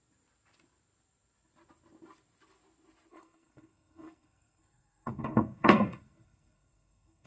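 Wooden pieces being handled and knocked together: a few light knocks, then a cluster of loud wooden thuds about two thirds of the way in and a single thud near the end.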